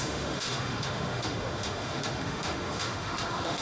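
A pause in drumming on a makeshift kit of pots, pans, tins and plastic tubs: a couple of sharp hits at the start, a few light taps, and another hit near the end. Under it is a steady street background of traffic hum and indistinct voices.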